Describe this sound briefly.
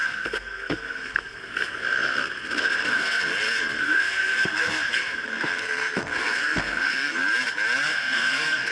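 Two-stroke enduro dirt bike engine heard from an onboard camera, revving up and down continuously as the throttle opens and closes along a trail, with wind and riding noise over it.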